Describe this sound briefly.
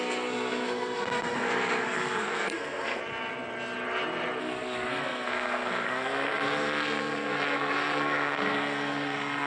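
Small glow-fuel engines of radio-controlled model airplanes droning overhead, several pitches at once.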